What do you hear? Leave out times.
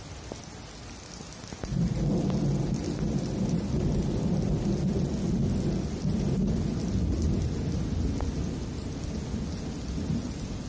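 Steady rain hissing down.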